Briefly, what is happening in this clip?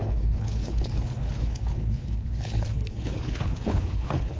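Steady low hum of a large store with scattered knocks, clicks and rattles of secondhand goods being handled and shifted in thrift-store bins.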